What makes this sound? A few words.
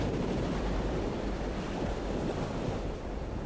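sound effects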